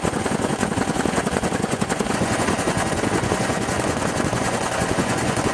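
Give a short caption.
Helicopter heard from on board: a steady, rapid rotor chop mixed with rushing air.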